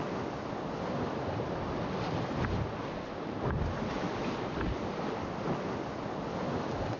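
Whitewater of a small river rapid rushing and splashing steadily past a canoe, with wind buffeting the microphone.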